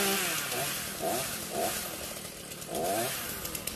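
Chainsaw running at full throttle drops back to idle about half a second in, then gets several short throttle blips, the biggest about three seconds in.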